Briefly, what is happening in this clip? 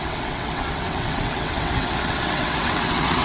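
Heavy truck driving through floodwater on a road, its engine getting steadily louder as it approaches and passes close by.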